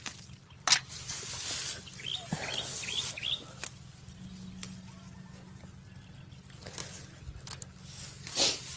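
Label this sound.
rustling plants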